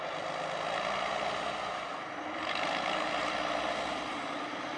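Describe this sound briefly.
Tatra 813 8x8 trial truck's diesel engine working hard as the truck climbs through soft sand, its revs rising and falling.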